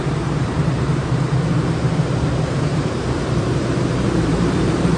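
Steady running noise of a JR West 500 series Shinkansen, a low hum under an even rushing hiss, heard inside the vestibule between cars.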